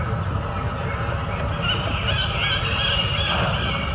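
A faint, high, wavering animal call in several short pieces, lasting about a second and a half from about one and a half seconds in, with a soft click near the end.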